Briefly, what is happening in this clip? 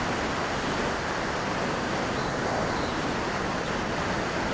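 Steady rush of wind blowing over the onboard camera of a Skywalker FPV plane gliding with its motor switched off.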